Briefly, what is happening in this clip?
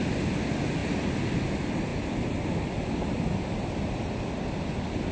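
Steady noise of sea surf and wind on a beach, with wind rumbling on the microphone.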